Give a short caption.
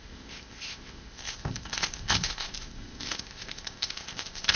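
Foil trading-card pack wrapper crinkling and being torn open.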